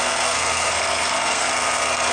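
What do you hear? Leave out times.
A steady mechanical running noise, even hiss with a few fixed humming tones, unchanging throughout.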